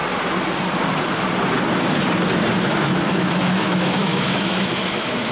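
Ride-on miniature railway train rolling along its track, a steady rumble and hiss that swells about one and a half to three and a half seconds in.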